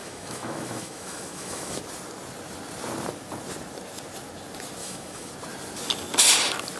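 Wool suit trousers being handled and smoothed flat on an ironing board, fabric rustling steadily. A short, louder burst of noise comes about six seconds in.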